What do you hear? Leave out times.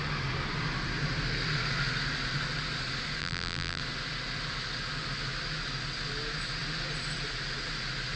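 Steady road and engine noise of a moving car.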